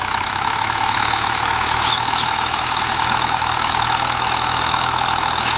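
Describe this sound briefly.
Kubota M9540 tractor's four-cylinder diesel engine running steadily while pulling a disc plough through dry soil.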